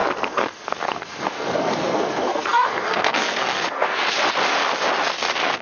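Wind rushing over the microphone and skis running over snow during a fast downhill ski run, a steady loud rush with many small scrapes in it. A short shout cuts in about three seconds in.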